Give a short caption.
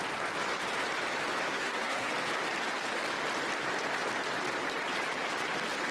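A large audience applauding.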